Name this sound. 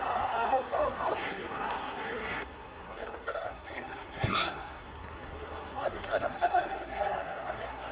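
players shouting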